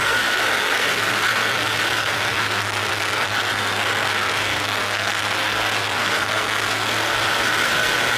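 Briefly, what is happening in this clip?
Formula 2000 race car's engine running at speed on track, heard through a camera mounted on the car beside the front wheel, with a dense wash of wind and road noise.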